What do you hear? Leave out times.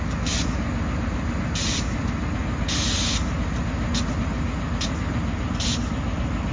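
GE B23-7 diesel-electric locomotive's 12-cylinder engine running as the locomotive rolls slowly past.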